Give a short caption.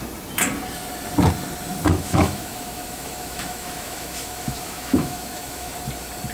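Vent-free propane log fireplace being lit: sharp clicks as the control knob is worked.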